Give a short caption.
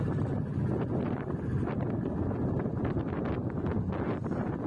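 Royal Enfield Classic 350's single-cylinder engine running at low speed, with wind noise on the microphone.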